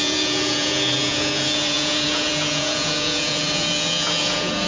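Two-spindle CNC router running, its spindles cutting into a board: a steady whine over the hiss of cutting, with a lower motor tone that shifts in pitch.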